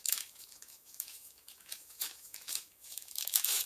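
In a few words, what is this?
plastic bag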